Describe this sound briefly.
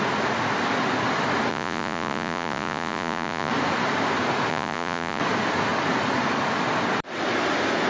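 Waterfall rushing over sandstone: a loud, steady rush of churning white water.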